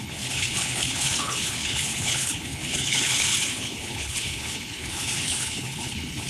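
Dry bamboo leaves rustling and crackling in several bursts as hands rummage and dig through leaf litter and soil, over a steady low rumble.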